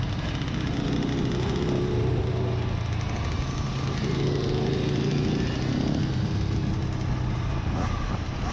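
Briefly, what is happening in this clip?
A group of Simson two-stroke single-cylinder mopeds running close by as they set off and ride together.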